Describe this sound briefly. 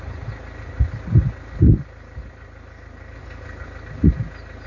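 Road traffic rumbling steadily.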